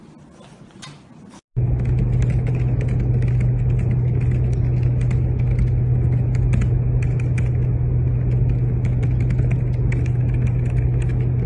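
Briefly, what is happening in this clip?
Typing on a laptop keyboard.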